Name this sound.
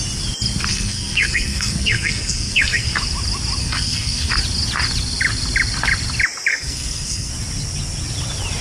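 birds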